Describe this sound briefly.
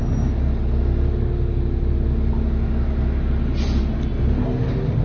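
Cab sound of a SOR NB 12 city bus under way: engine and road noise, with the engine settling to a lower steady note as the bus slows in traffic.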